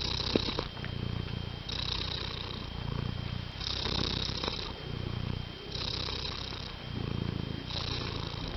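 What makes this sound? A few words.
cat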